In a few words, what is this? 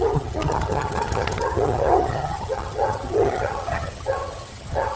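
dog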